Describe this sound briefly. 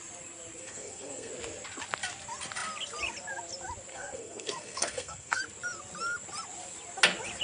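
Newborn puppies whimpering and squeaking in many short, high-pitched cries while nursing, with a few sharp knocks.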